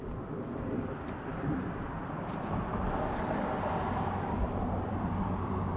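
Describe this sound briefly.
Outdoor ambience.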